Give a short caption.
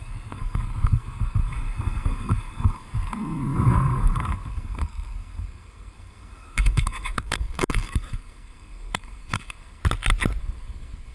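Motorcycle ridden in traffic: a low engine rumble under rushing wind noise.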